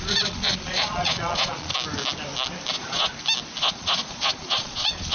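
XP Deus metal detector with an X35 coil giving full-tones audio at 17 kHz as the coil sweeps over a silver quarter buried 10 inches deep among iron: a quick, irregular run of short beeps and tones.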